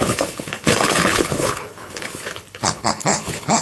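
A husky-malamute rummaging with his nose in a cardboard parcel: breathy, noisy sounds in the first half, then a run of crinkles and clicks from paper and cardboard being pushed about.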